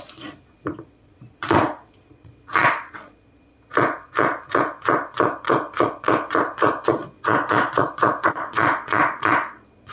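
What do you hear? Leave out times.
Kitchen knife cutting on a wooden cutting board: scattered single cuts through shallot and chilli.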